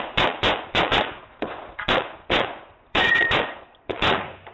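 .40-calibre 2011 pistol fired in quick strings, about a dozen shots with short pauses between pairs. A steel target rings briefly after some of the hits, about halfway through and again near the end.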